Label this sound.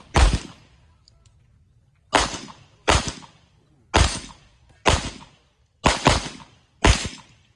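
pistol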